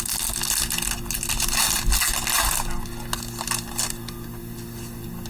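Foil wrapper of a football trading-card pack torn open and crinkled by hand, a dense crackling for about three seconds, loudest near its end. A few light ticks follow as the cards are pulled out.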